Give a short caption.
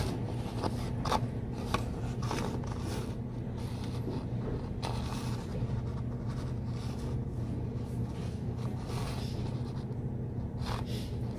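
Pen scratching on paper as a short message is written.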